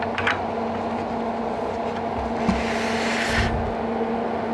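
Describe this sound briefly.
Handling noise from a circular saw being fitted to a Kreg Accu-Cut sled on its aluminium guide track.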